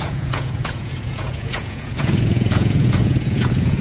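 A small engine idling close by with a steady low hum that grows louder about two seconds in. A quick run of sharp clicks, roughly three a second, sounds over it.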